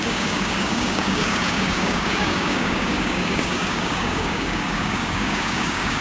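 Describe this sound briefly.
Traffic hiss on a rain-wet road.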